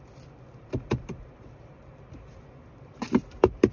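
A hand handling the hard plastic of a car's centre-console storage bin: a few sharp clicks about a second in, then a quick run of clicks and knocks near the end.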